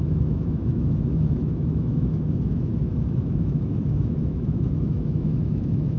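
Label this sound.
jet engine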